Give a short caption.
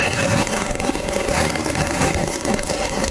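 Small two-stroke brush cutter engine, the Green-brand 22cc, running at idle.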